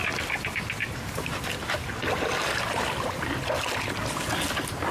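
A hoe scraping and dragging through mud in a shallow muddy ditch, with the water sloshing and splashing and scattered sharp clicks. The sound cuts off abruptly near the end.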